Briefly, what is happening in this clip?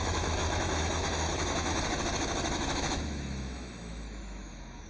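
Off-road 4x4 buggy's diesel engine running hard at high revs under heavy load as it climbs a muddy slope, its tyres spinning in the mud.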